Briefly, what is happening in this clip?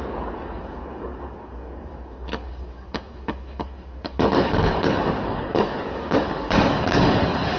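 Fireworks display: aerial shells bursting in a long, irregular run of sharp bangs over a steady crackle.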